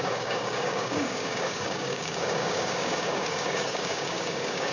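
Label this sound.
blowtorch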